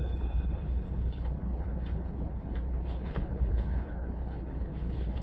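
Steady low road and engine rumble inside a moving car's cabin on a motorway. A short bell-like chime rings right at the start and fades out.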